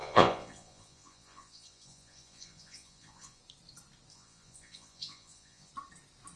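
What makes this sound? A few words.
water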